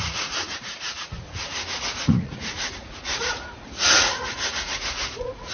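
Dried beans being raked and sifted by hand across a large metal tray: a quick run of scratchy rustles, then two louder rushing sweeps of beans sliding over the metal, one about four seconds in and one near the end.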